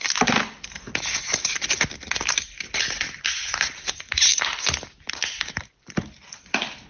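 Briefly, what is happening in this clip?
Foil seal of a Kinder Joy plastic egg capsule being peeled and torn, with crinkling foil and the rustle of a folded paper leaflet being opened, plus small sharp clicks of plastic handling. The sounds come in irregular bursts with short pauses between them.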